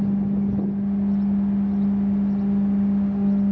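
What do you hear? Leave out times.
Rear-loader garbage truck's hydraulic packer running its compaction cycle: a loud, steady whine from the hydraulic pump and engine as the packing panel sweeps through the hopper.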